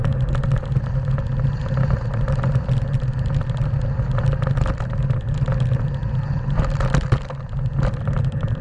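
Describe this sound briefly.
Mountain bike riding fast down a loose slate and gravel trail: a steady low rumble of tyres and wind on the microphone, with many small clatters and knocks as the bike rattles over the stones.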